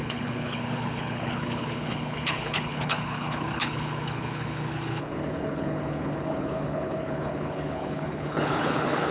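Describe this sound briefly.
Steady machinery hum with a few clicks, changing abruptly several times.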